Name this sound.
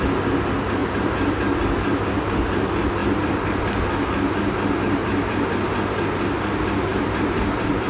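room noise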